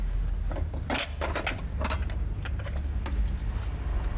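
Crockery clinking as cups and saucers are handled and stacked: a few separate sharp clinks over a low steady hum.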